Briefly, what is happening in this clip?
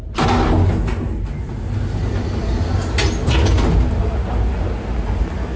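Elevator car's automatic sliding doors opening at the ground floor.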